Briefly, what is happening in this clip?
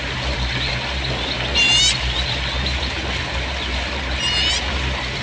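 River water rushing and splashing over rocks in a steady torrent with a strong low rumble, while small songbirds chirp and twitter now and then: a few short calls early on.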